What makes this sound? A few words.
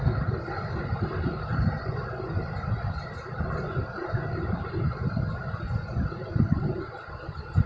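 background noise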